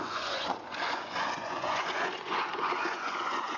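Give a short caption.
Brushless electric motor of an HPI WR8 Flux 1/8-scale RC rally car whining up and down in pitch as the throttle is worked, over the steady hiss of its tyres scrabbling on loose gravel.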